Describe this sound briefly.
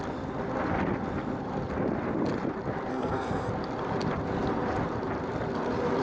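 Bicycle rolling along asphalt: steady tyre rumble mixed with wind on the microphone.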